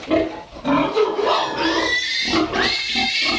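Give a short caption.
Piglets squealing loudly and without pause as they are caught and held for iron injections and tail docking.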